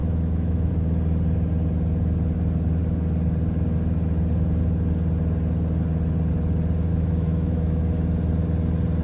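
Piper Super Cub floatplane's engine and propeller droning steadily in level flight, heard from inside the cockpit, with no change in pitch.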